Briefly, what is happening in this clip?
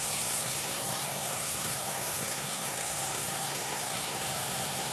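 Makita low-range half-inch cordless impact wrench hammering continuously under load as it drives a half-inch by 10-inch bolt into a log round.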